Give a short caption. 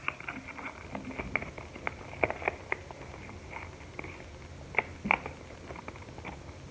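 Crinkling and rustling of a foil blind-bag packet and the folded paper leaflet inside it as they are handled and unfolded: a run of small irregular crackles.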